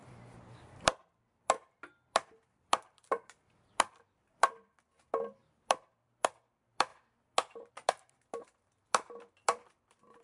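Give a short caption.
A small 3/16-inch 1095 steel chopper hacking into a wooden 2x4.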